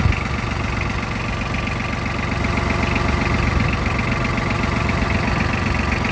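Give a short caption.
Yanmar Ke-4 compact tractor's diesel engine idling steadily.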